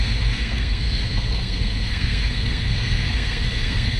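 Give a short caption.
Porsche 968's 3.0-litre four-cylinder car on the move, its engine and tyre noise under heavy wind rumble on the microphone, steady throughout.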